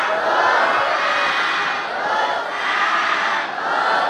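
A large group of voices, the assembled novice monks, calling out together in a loose, overlapping response once the leading monk's chant ends.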